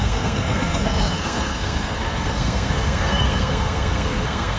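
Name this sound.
freight train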